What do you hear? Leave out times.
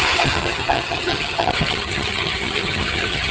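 Water gushing steadily from a pipe outlet and splashing into a full concrete water tank.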